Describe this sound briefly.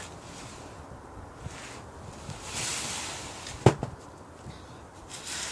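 Folding foam gymnastics mats being moved and laid out on a wooden deck: rustling and scraping, with two sharp knocks.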